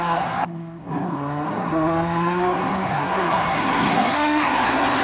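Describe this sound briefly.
Kawasaki Ninja 250 FI parallel-twin with a full-system aftermarket exhaust running on a chassis dyno.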